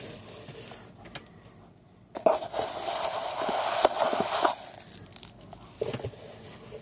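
Foam packing peanuts rustling against each other and the cardboard box as hands dig them out, with a loud stretch of rustling from about two seconds in, lasting about two seconds, and scattered small clicks of handling.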